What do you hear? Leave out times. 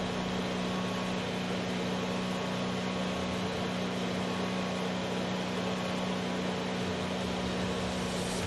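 Engine running steadily at a constant speed: a loud, even hum that does not change in pitch.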